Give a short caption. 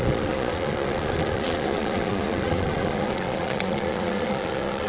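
MÁV class V43 (431) electric locomotive humming steadily with several even tones.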